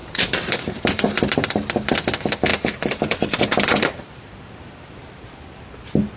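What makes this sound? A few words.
knocking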